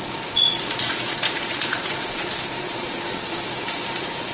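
Steady sizzling of steak and onions frying in a pan, with a few faint clicks.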